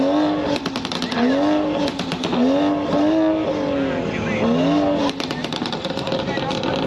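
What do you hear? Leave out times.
Dodge Charger SRT8's Hemi V8 held on a two-step launch limiter: a few separate revs.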